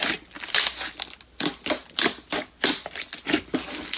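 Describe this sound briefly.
Hands squeezing, pulling and stretching thick white slime, giving a dense, irregular run of crackling, popping clicks.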